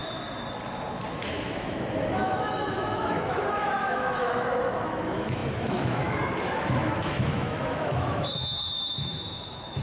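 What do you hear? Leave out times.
Indoor volleyball game ambience echoing in a large gym: players and onlookers talking and calling out over occasional ball hits.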